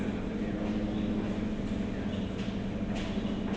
Funkhau Nalepastr., sound of a fridge, room ambience.
(SD702, Audio Technica BP4025)